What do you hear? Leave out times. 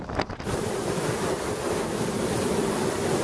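Storm wind buffeting the microphone in uneven gusts.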